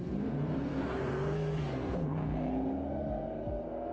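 Straight-piped 4.2-litre V8 of a B6 Audi S4 accelerating past and away down the road: its exhaust note climbs in pitch, dips about two seconds in, then climbs again steadily as it pulls away.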